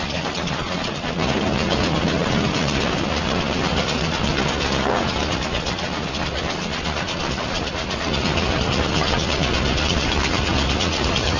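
Moving passenger train, a steady rumble and rapid clatter of wheels on the rails, getting louder about a second in.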